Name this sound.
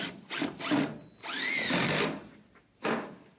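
drill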